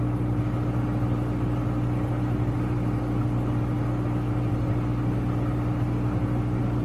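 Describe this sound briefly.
Aquarium equipment, such as a filter pump, humming steadily, with a low drone and a faint hiss.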